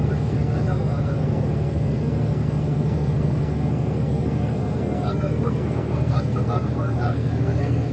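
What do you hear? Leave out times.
Truck's diesel engine running steadily under way, heard from inside the cab as a low, even drone.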